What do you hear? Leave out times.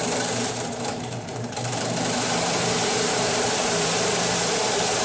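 Drill press running with a step bit chamfering the edge of a hole in 3 mm aluminium plate. It is a steady hiss of cutting over a faint motor hum.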